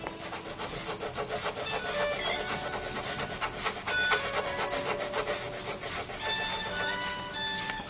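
Coloured pencil rubbing on paper in rapid back-and-forth shading strokes, about five or six a second, a steady dry scratching.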